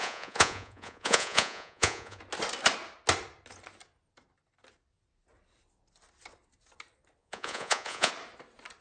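Hard plastic toy foam-dart blaster being handled: a quick run of sharp clicks and clatters, a pause of a few seconds, then another cluster of clicks near the end.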